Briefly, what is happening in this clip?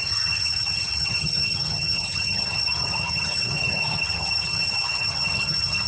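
Steady, high-pitched drone of insects, unbroken and unchanging in pitch.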